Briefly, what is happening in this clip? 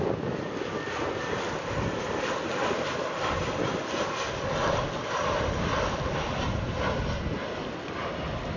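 Twin-engine jet airliner on final approach.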